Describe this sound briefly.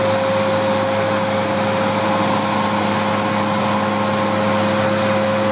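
Vac-All vacuum street sweeper working: a steady whine over a continuous rush of air.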